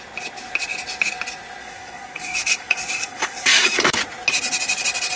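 Pencil writing on a flat piece of bare wood: faint, short scratchy strokes, with two louder scrapes about four seconds in.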